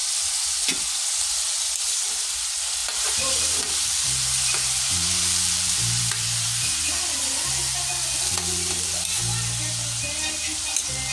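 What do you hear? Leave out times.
Pork soft bones and onions frying in soy sauce in a wok: a steady sizzle with the scrapes and clicks of a spatula stirring and turning the meat against the pan.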